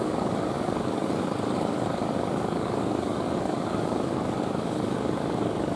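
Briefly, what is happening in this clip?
Small fishing-boat engines running with a steady, unbroken drone.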